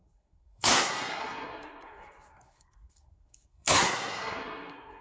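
.357 Magnum revolver firing full-power 158-grain rounds: two shots about three seconds apart, about half a second in and near three and a half seconds in, each followed by a long echo fading away.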